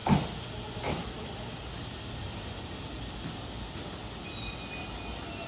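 Chuo-Sobu Line electric commuter train rolling into the platform with a steady rumble. Two sharp knocks come about half a second and just over half a second in, the first one loud. Near the end a thin, high brake squeal sets in as it slows to a stop.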